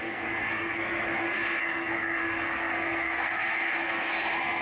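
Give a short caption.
Boeing 767-300 airliner's jet engines running at low taxi power: a steady whine over a rushing hiss with a held hum beneath.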